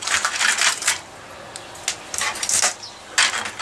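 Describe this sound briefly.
Clear plastic organizer box of Dupont connectors being opened and rummaged through: irregular plastic clicks and rattles as the lid and the small parts in its compartments are handled.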